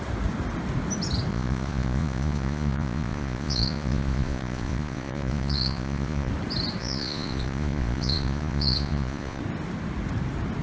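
Seaside ambience: a steady low rumble of wind, with short high-pitched chirps coming roughly once a second.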